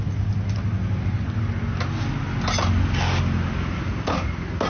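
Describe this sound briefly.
Large kitchen knife chopping an ear of corn into rounds on a wooden chopping board.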